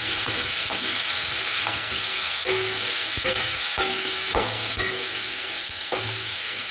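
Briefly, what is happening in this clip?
Diced pumpkin sizzling in hot oil in a stainless steel kadhai, with a steady hiss.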